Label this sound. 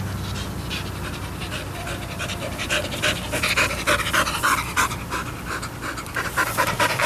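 dog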